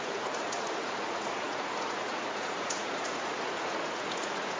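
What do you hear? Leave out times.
Steady rain falling onto shallow puddles and wet leaf litter: an even hiss of countless drops, with frequent sharp ticks of single drops splashing close by.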